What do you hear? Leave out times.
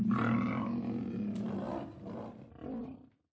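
A lion's roar, the MGM film-logo roar.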